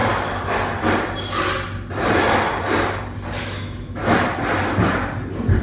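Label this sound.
breathing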